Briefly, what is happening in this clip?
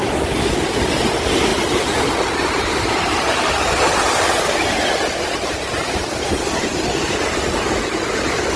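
Sea surf on a beach mixed with wind buffeting the microphone: a steady rushing noise with an uneven low rumble.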